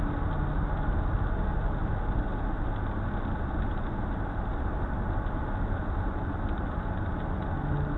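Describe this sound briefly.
Steady road noise heard inside a car at highway speed: engine and tyres running on a rain-wet road.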